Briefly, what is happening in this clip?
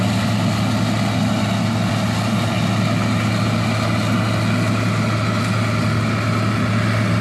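Case IH 2188 combine harvesting soybeans: its diesel engine and threshing machinery running with a steady low hum.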